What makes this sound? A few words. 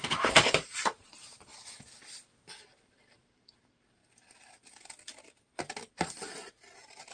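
scissors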